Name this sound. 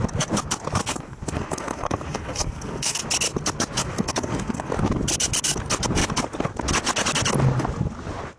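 tool knocking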